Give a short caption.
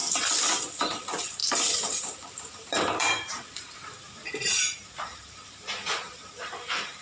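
Metal ladle scraping and clinking against an iron kadhai as ground spices are stirred in hot oil.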